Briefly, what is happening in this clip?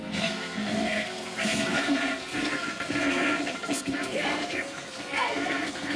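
Steady rushing water.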